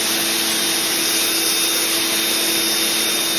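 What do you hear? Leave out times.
Ryobi 1600 PSI electric pressure washer running steadily, its motor and pump humming under the hiss of the 15-degree spray jet on brick.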